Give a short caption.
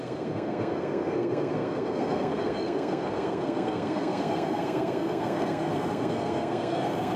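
MBTA Orange Line subway train running past on surface track: a loud, steady rumble and clatter of wheels on rail.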